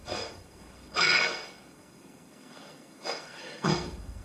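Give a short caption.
A man's hard, rhythmic breathing while jerking a kettlebell overhead rep after rep.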